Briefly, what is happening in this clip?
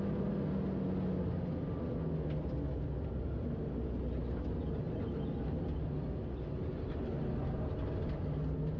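Rally car engine running under load, heard from inside the cabin while driving on a gravel road.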